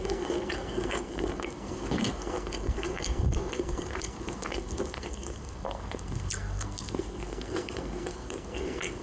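Biting and chewing crispy fried McDonald's Chicken McNuggets, with many short crunches and crackles of the breaded coating and a few sharper ones spread through.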